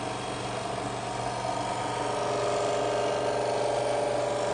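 Drill press running steadily with a compound-charged cloth buffing wheel in its chuck, the wheel rubbing against a wooden resonator as it is polished. A steady motor hum with a higher whine, a little louder in the middle.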